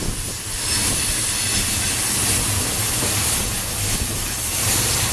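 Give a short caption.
Freight cars rolling past on a curve: a steady rumble of steel wheels on rail with clacking over the joints and some high-pitched wheel squeal.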